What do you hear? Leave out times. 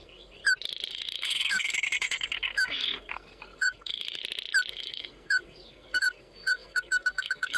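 Red-legged crake calling.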